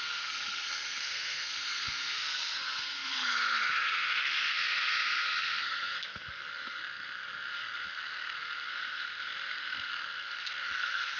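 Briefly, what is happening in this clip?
Model CC 40101 locomotive running on its track: a steady whirring of its electric motor and wheels on the rails, with scattered light clicks.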